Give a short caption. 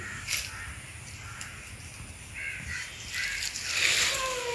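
A young goat bleating.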